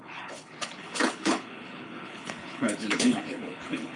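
A few sharp knocks, the loudest about one and a half seconds in, followed by a brief stretch of quiet speech.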